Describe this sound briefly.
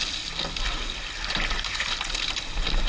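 Rowing shell underway: a scatter of small clicks and knocks from the oars turning in their oarlocks and the boat's fittings, over a low steady rumble on the microphone.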